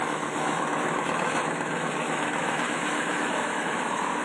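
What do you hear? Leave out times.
Homemade wooden chopping machine, driven by a water-pump electric motor, running steadily while its blades chop fresh grass stalks fed into the chute.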